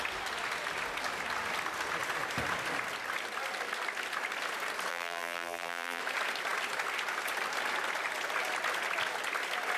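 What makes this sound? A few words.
audience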